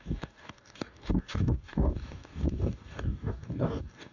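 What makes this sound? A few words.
scream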